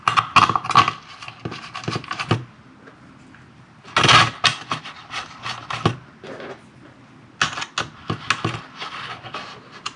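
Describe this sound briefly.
Small screws being driven with a hand screwdriver to fix a wire finger guard onto a plastic computer-style fan and its 3D-printed housing. Bursts of metallic clicks, rattles and scrapes come with short pauses between them.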